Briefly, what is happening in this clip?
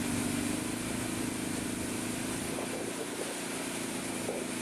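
Combine harvester with a stripper header running while it harvests standing grain: a steady machine hum with a wavering engine note.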